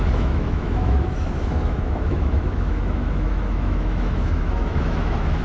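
Steady low rumble of a vehicle driving along a rough, unpaved mountain track, its engine running as it rolls over the gravel.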